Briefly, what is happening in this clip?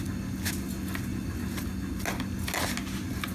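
Fingers sifting through loose substrate in a plastic cup, making faint rustling and scattered ticks.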